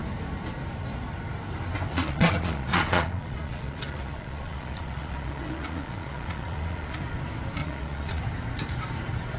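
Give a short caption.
Steady low rumble of street traffic, with a few short sharp clinks and knocks of metal pots and cooking utensils scattered through.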